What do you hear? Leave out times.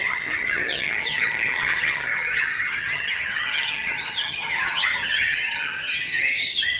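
White-rumped shamas (murai batu) singing: several birds at once, a dense, unbroken mix of quick whistled phrases and harsh chattering calls.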